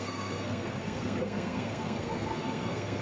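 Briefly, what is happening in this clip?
Band sawmill cutting through a log on its carriage: steady machinery noise.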